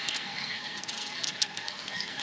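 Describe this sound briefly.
Small round file rasping on the edge of a hole in the cast-iron deck of a Chevy 3.1 litre V6 block, in short, irregular scraping strokes. The file is rounding off sharp edges so that they do not start stress cracks.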